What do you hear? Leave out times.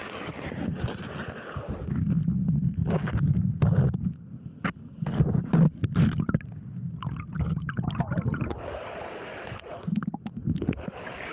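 A shallow mountain stream rushing over stones.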